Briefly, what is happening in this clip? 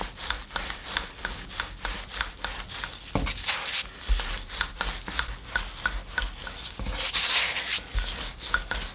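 Gloved hands working dough on a floured wooden board.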